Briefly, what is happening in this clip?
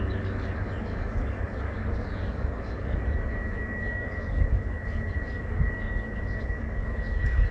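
Low steady rumble of a train.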